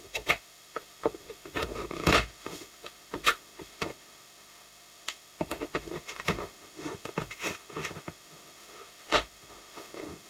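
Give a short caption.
Hand punch of a We R Memory Keepers Sew Ribbon guide pressed through cardstock to pierce ribbon holes. About six sharp clicks come at irregular intervals, with quieter tapping and paper rustling between them.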